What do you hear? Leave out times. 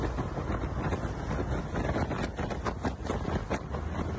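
Heavy wind and road noise from a moving car pacing a supercar at speed.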